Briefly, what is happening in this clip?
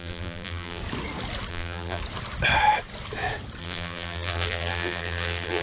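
Wind on the microphone and small waves lapping against a concrete bank.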